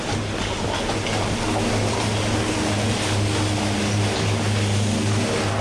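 A steady low mechanical hum with evenly spaced overtones, under a continuous rushing noise with scattered faint clicks.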